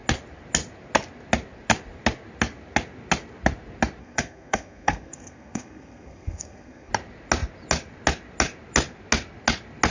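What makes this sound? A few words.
hammer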